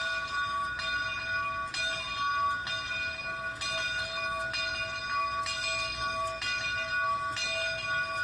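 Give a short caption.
Steam locomotive's bell ringing steadily in an even, repeated rhythm as the engine runs slowly toward the station.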